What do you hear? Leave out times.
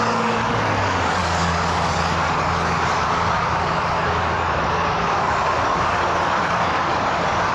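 Airbus A380 airliner on final approach, its four turbofan engines making a steady jet roar.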